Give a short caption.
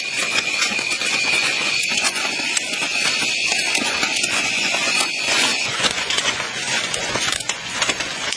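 Fresh palm fronds rustling and crackling as they are dragged and their leaflets woven by hand into a mat, a dense run of small crackles and scrapes.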